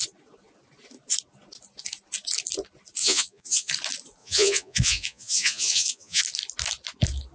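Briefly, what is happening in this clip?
Silicone spatula pressing and creaming softened butter in a glass bowl: a few light clicks first.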